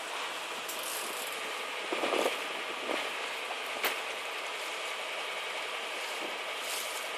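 Fishing boat's engine running steadily under the rush of the sea, with a few short knocks about one and a half to three and a half seconds in.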